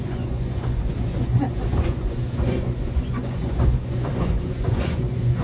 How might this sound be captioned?
Soundscapes > Other
Talyllyn Railway
Recording from the inside of a train carriage on the Talyllyn heritage railway. You can hear the clanking of the train and a whistle at the end.
clatter, locomotive, rail, whistle